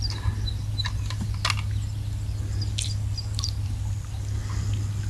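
A bird calling in a quick run of short, high notes that fall slightly in pitch and fade out about half a second in, over a steady low hum. A few light clicks follow.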